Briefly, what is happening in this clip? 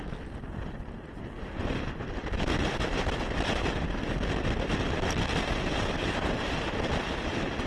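Strong wind buffeting the microphone: a steady low rumble.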